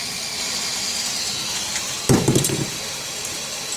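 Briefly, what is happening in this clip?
K'nex roller coaster running: the small plastic train rattles and clatters along the plastic track in bursts, over steady hiss and scattered clicks from the gear-driven chain lift.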